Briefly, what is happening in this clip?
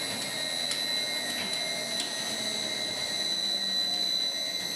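Funicular winding machinery running: electric motor, David Brown Radicon gearbox and sheave wheel, with a steady high whine.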